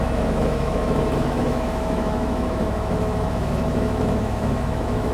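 Kubota D1703 three-cylinder diesel engine of a mini excavator running steadily at idle, a low even hum with a faint steady whine above it.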